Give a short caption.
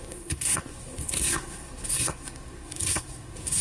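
A kitchen knife chopping an onion on a wooden cutting board.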